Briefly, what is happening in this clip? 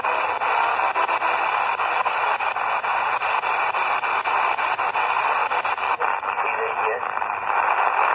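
XHData D219 shortwave radio's speaker giving steady band hiss while it is tuned across the 49-metre band with its telescopic antenna almost fully lowered, a check on whether the set still overloads.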